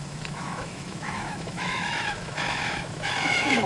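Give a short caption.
Fledgling carrion crow giving repeated harsh begging calls at feeding time.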